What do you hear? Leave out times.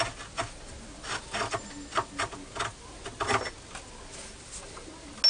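Metal parts of a Brierley drill grinder being handled: light taps, rubs and clicks.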